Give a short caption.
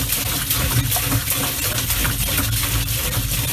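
Water poured from a large white plastic container into the open top of a plastic water butt.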